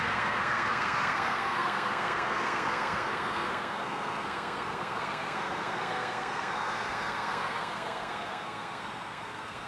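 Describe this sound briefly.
Norfolk Southern freight train passing.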